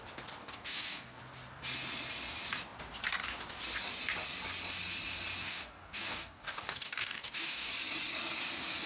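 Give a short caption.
Aerosol can of black spray paint hissing in a series of bursts.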